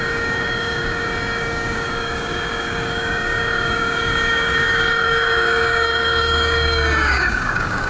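Nine Eagles Solo Pro 270a RC helicopter's small electric motor whining at a steady pitch, getting louder about four and a half seconds in. Near the end it winds down quickly, its pitch falling away as the motor spools down.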